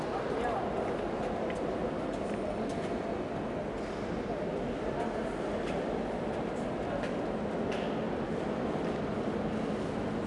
Antwerpen, Belgique - SNCB Antwerpen Centraal Station
Soundscape of the Antwerpen Centraal station. In first, the very big cupola, with intense reverberation. After on the platform, a train leaving the station, to Breda in the Nederlands.